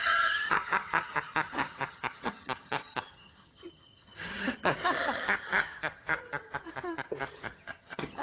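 A woman and a man laughing: a long run of quick, breathy laughs, a short lull, then a second run.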